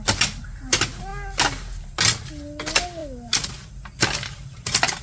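A run of sharp knocks, about two a second, with a few short calls between them that rise and then fall in pitch.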